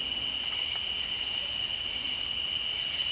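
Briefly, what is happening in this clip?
Late-summer night insect chorus.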